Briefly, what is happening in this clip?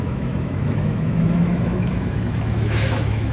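Autocar ACX rear-loader garbage truck's diesel engine idling steadily.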